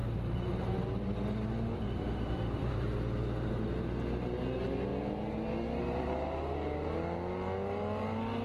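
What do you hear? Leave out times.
Kawasaki Z motorcycle engine running under way, its note holding steady with small step changes.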